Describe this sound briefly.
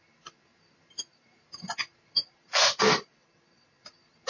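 Metal hand tools (wrench and feeler gauge) clicking and clinking against the valve gear of a Toyota diesel cylinder head during tappet (valve clearance) adjustment. The clicks are sharp and come at irregular intervals.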